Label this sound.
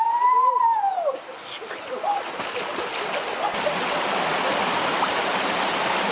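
stream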